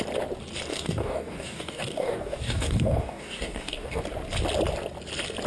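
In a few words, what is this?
footsteps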